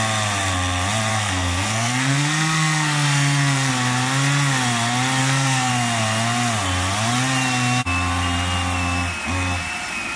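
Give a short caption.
Two petrol chainsaws running at once, cutting into a log from opposite ends. Their engine pitch keeps rising and falling as they bog down under load, because the chains are blunt.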